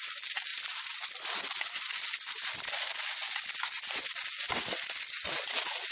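Pieces of fish sizzling in a frying pan on a portable gas camping stove, a steady hiss with many scattered pops and crackles.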